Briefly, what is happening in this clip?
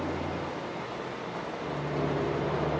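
Siemens Charger diesel locomotive standing and idling under a steady background rush.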